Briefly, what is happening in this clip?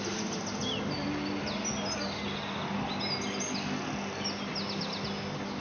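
Open-air background: small birds chirping and trilling from the trees over a steady low hum.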